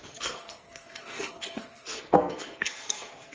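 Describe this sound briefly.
Two people eating noodles at close range: they slurp and chew in many short bursts.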